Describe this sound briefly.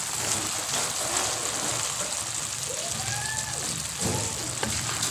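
Vegetables sizzling in a pan as a wooden spatula stirs them, with a steady hiss and a few scraping clicks of the spatula against the pan.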